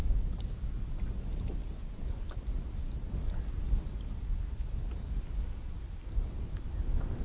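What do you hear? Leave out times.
Wind buffeting the microphone.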